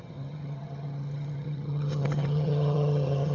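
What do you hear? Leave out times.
Motor vehicle engine humming steadily at a constant pitch.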